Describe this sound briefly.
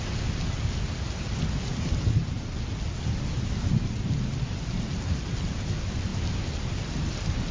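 Steady rain with low rumbles of thunder that swell now and then.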